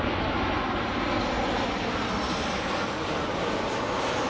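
Airplane engines close by, a loud, steady rushing roar with a deep rumble underneath.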